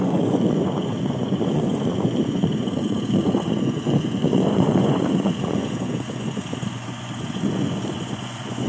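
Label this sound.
tractor engine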